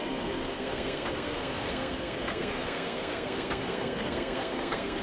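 Muddy floodwater rushing down a narrow street in a loud, steady roar, with scattered faint clicks and knocks through it.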